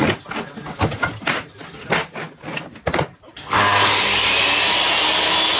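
Wooden floorboards knocking and clattering against each other as they are handled, several sharp knocks. About three and a half seconds in, a DeWalt sliding miter saw's motor starts and runs at speed with a steady whir, the blade not yet in the wood.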